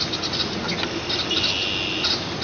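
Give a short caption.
Small birds chirping over a faint outdoor background.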